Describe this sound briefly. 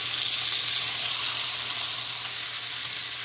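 Lamb shoulder chops sizzling in butter with onions and garlic in a cast-iron skillet: a steady frying hiss, with the butter being pushed around the pan with tongs.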